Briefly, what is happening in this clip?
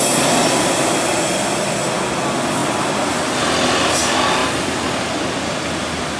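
Diesel truck engines working hard up a steep climb as the trucks pass and pull away.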